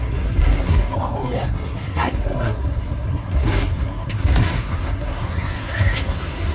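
Steady low engine and road rumble of a city bus on the move, heard from inside the cabin, with a short rising whine near the end.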